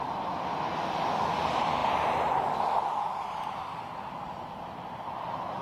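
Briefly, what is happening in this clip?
Highway traffic.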